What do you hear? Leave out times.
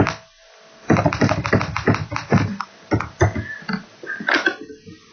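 Typing on a computer keyboard.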